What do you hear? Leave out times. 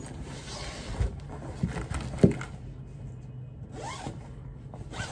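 Canvas tote bag being packed and handled: irregular fabric rustling and scraping, with a few light knocks as a water bottle and other items go into it.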